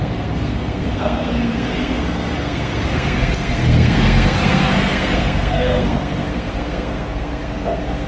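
Indistinct voices over a steady background hum, with a louder low rumble from about three and a half to five and a half seconds in.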